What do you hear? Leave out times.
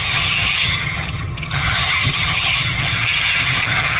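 Wind rushing over a skydiver's helmet-mounted camera microphone.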